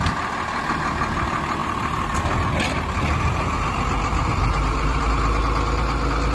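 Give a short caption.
A truck's diesel engine idling steadily.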